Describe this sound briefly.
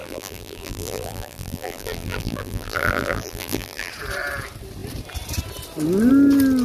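Sheep bleating: several short calls.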